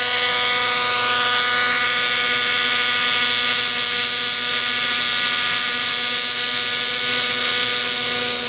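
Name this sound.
RC helicopter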